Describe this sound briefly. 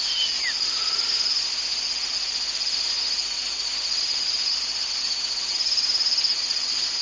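Steady night chorus of crickets, a continuous shrill trill.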